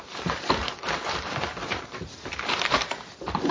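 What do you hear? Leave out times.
Rolling pin pressed and rolled over a plastic zip-top bag of stale, crumbly coconut cookies, crushing them into crumbs. The bag crinkles and the crumbs crackle in a dense run of small, irregular clicks.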